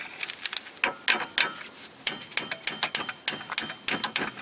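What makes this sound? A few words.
hammer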